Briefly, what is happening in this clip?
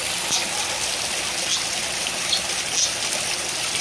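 Small backyard pond waterfall spilling over rocks, a steady trickling and splashing of water.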